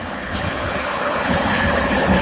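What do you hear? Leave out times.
A freight train of tank wagons passes through at speed.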